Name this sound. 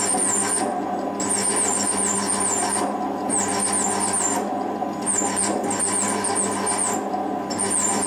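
lathe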